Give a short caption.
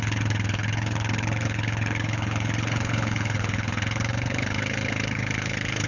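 ATV engine running and revving as the quad drives through mud.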